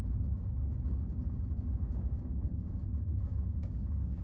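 Steady low rumble of a descending cable car cabin running along its ropes, heard from inside the cabin. A faint click comes near the end.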